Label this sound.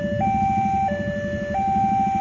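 crossing alarm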